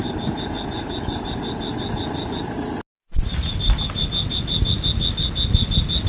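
An insect chirping in a high, even pulse, about five or six chirps a second, over low rumbling outdoor noise. The sound drops out for a moment about two and a half seconds in, then the chirping carries on with more low rumble.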